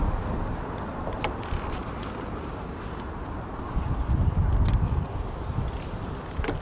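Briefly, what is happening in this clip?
Wind on a head-mounted camera's microphone: a steady rumbling noise that swells in gusts several times, with scattered small clicks and scrapes.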